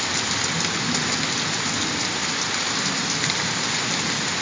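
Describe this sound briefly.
Heavy thunderstorm rain falling steadily in a constant hiss.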